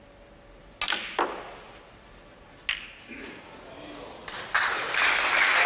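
Snooker balls clicking during a shot: two sharp clicks close together about a second in, then a third click about a second and a half later. Audience applause starts about four and a half seconds in and builds.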